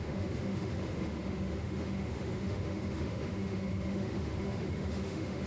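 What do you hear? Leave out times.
Steady hum of a kitchen range-hood extractor fan running over the gas stove.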